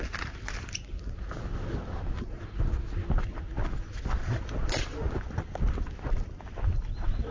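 Footsteps of someone walking, with small scuffs and ticks, and one sharp click about five seconds in.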